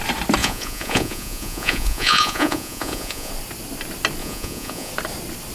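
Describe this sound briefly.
Scattered, irregular metallic clicks and knocks of tools and parts being handled while an alternator is fitted to a car engine.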